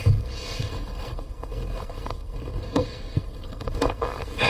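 Sharp clicks about a third of a second in, at three seconds and at four seconds, as hands handle wiring and plastic parts up behind a car's dashboard. A heavy breath out comes near the end.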